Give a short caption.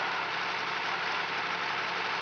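A heavy diesel engine running steadily.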